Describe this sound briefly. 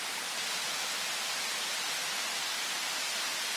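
Steady rushing of a mountain stream, an even hiss that holds one level throughout.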